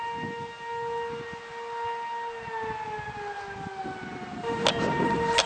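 Outdoor tornado warning siren sounding a steady wail, the alert for an approaching tornado. Its pitch sags slowly about two and a half seconds in, then comes back louder at the original pitch about four and a half seconds in, with sharp crackling knocks over it.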